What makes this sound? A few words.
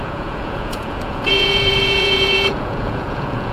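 car horn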